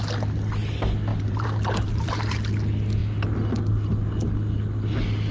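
Small catfish splashing and thrashing at the water's surface as it is pulled in and lifted into the boat by hand, with scattered short splashes and knocks over a steady low hum.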